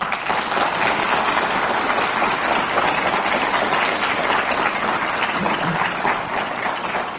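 Audience applauding, a sustained round of clapping that starts suddenly and eases off a little near the end.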